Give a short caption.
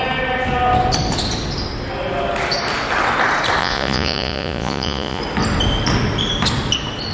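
Live sound of an indoor basketball game on a hardwood gym floor: sneakers squeak in short, high chirps again and again, a ball is dribbled, and indistinct players' voices echo around the large hall.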